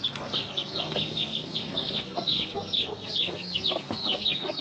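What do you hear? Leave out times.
Many small birds chirping continuously.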